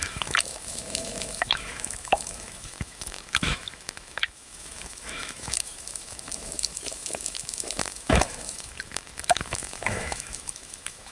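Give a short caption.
Underwater sound picked up by an action camera: scattered sharp clicks and knocks at irregular intervals over faint water noise.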